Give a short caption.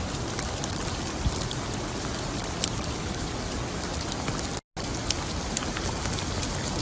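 Steady hiss of rain falling during a hailstorm, with scattered sharp ticks of drops striking.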